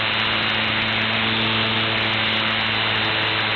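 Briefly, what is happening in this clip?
Electric motor and propeller of a Super Cub LP radio-controlled model plane running steadily in flight, a constant hum with a higher tone that comes and goes, heard through the onboard camera's microphone with airflow noise.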